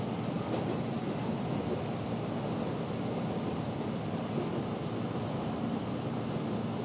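Inside a 113-series electric train running at speed: a steady rumble of wheels on rail, with a faint steady hum under it.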